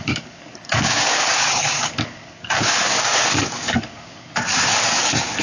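A hand brush drawn down through wool fibres on a blending board's carding cloth: three long strokes of about a second each, with short pauses between.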